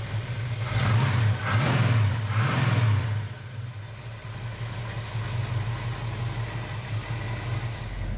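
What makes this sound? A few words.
truck engine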